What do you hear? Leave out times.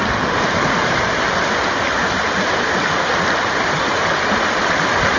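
Shallow, rocky river rushing steadily over riffles and small rapids.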